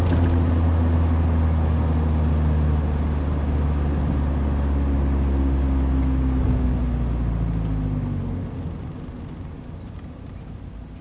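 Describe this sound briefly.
Mazda Roadster four-cylinder engine under way, its note stepping and gliding with gear changes and throttle.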